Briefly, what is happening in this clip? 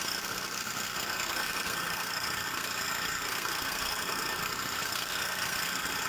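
Boyer No. 1 pneumatic hammer driving a beading tool into a boiler tube end, a loud, rapid, unbroken hammering as the tool is steered round to flare the tube end out against the tube plate.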